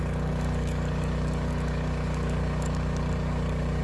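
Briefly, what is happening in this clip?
Small engine of a Harbor Freight water pump running steadily at a constant speed.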